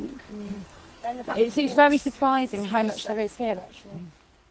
Efford Walk One: About green space on Military Road - About green space on Military Road
Plymouth, UK, 14 September 2010, 17:37